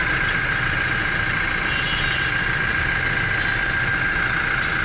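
Toyota engine idling steadily, heard from underneath the vehicle, with a constant high whine running through it. The engine is kept running for the automatic transmission fluid level check.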